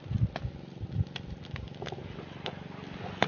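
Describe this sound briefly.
Open cooking fire under a roasting whole needlefish, crackling with irregular sharp pops.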